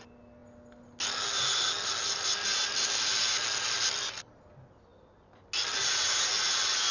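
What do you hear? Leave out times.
Handheld angle grinder with an abrasive disc grinding an L-shaped steel rod held in a vise.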